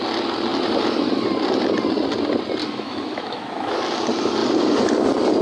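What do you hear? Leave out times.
Wind rushing over the microphone of a moving motorcycle, with its engine running underneath.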